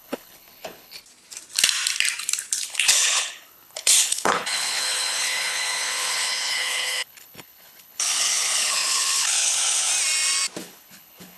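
A few sharp knocks, then a handheld router mounted upside down under a workbench as a router table runs and cuts a small strip of wood in two passes of about two and a half seconds each. In the second pass the pitch wavers and dips under the cutting load.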